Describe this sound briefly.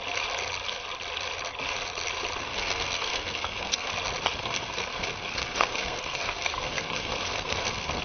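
Titus FTM mountain bike rolling over a bumpy dirt trail, heard through an action camera fixed to the frame: a steady rattle and rumble of the frame and tyres.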